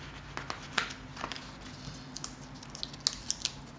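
Paper sticker sheet being handled on a desk: scattered light crinkles and small clicks, one sharper click about a second in and a quick run of ticks near the end.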